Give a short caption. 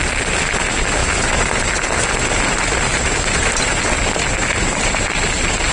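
A dog scooter's tyres rolling steadily over a gravel road: a continuous crackle of gravel under the wheels with scattered small clicks over a low rumble.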